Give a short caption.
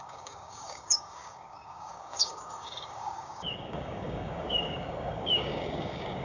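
Birds chirping and singing. First come fast runs of short high chirps.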